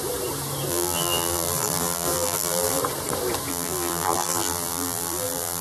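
Shallow stream running quietly over a stone ledge, a faint steady wash of water. A few sharp clicks stand out, singly about two and three seconds in and as a quick cluster just after four seconds.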